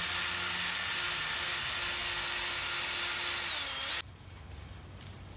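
Cordless drill running steadily at speed with a high whine, then dipping in pitch as it winds down and stopping about three and a half seconds in.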